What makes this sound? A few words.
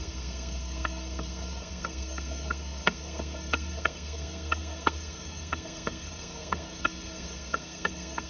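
ticks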